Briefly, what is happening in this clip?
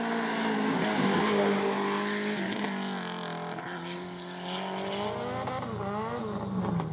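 Fiat Coupe Turbo's engine revving hard through a slalom, its pitch climbing and falling again and again as the car accelerates, lifts off and changes gear.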